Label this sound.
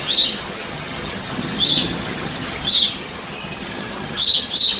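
bird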